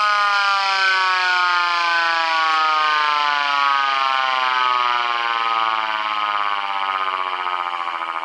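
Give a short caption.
Helin VS1 electric motor siren on a test run.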